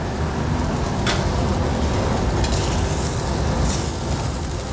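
Sockeye salmon searing in a little oil in a hot pan, sizzling steadily over a low kitchen rumble, with one short knock about a second in.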